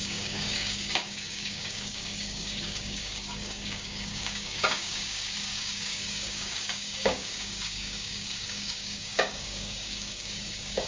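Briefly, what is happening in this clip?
Tokwa (firm tofu) sizzling steadily as it fries in a wok, stirred with a metal spatula.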